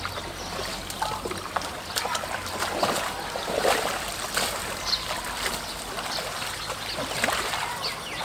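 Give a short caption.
Shallow muddy water splashing and sloshing irregularly as people wade through it, dragging a mosquito net.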